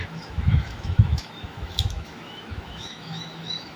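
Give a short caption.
Close-up eating sounds: chewing and wet mouth clicks and lip smacks in bursts as a man eats rice and chicken by hand. Faint bird chirps in the background.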